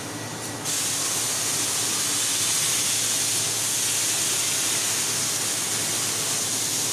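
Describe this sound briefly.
CNC laser cutting machine cutting sheet steel.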